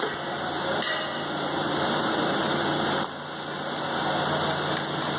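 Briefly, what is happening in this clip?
Mech-India MiniCobum centerless OD burnishing machine running as stepped shafts are burnished: a steady low hum under a wider mechanical noise.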